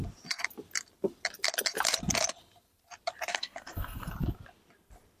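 Clicks, knocks and a few dull thumps of a person moving in and out of a van's leather captain seats by the open sliding door. The thumps come near the start, about two seconds in and about four seconds in.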